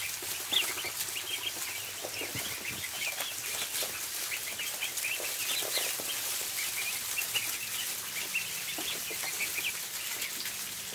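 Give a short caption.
A flock of ducklings peeping, many short high chirps overlapping without pause, over a low steady hum.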